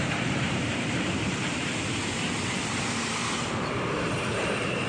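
A large box truck's diesel engine and tyres passing close by as it comes down a hill road. A high hiss in the sound stops sharply about three and a half seconds in.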